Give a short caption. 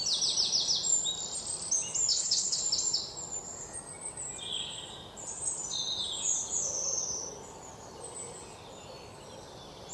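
Birds chirping.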